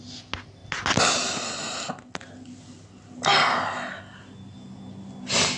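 A woman crying: sharp, breathy sobs and sniffles in three bursts, the loudest about a second in, another about three and a half seconds in, and one near the end, with a couple of short clicks between them.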